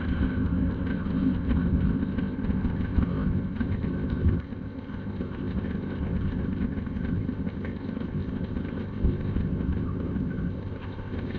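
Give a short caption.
Steady, loud wind rushing over the microphone of an action camera mounted on a road bike riding at speed.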